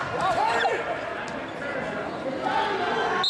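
Spectators shouting across a gym, over thuds of wrestlers on the mat. Near the end comes a short, shrill referee's whistle blast signalling the fall (pin).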